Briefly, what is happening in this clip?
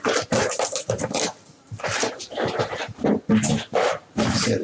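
A man talking over the handling of cardboard trading-card mini boxes, with short rustles and clicks as boxes are pulled out of the hobby box and turned over in the hand.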